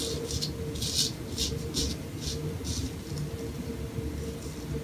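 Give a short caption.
Straight razor scraping through lathered stubble on the neck in a series of short, faint strokes.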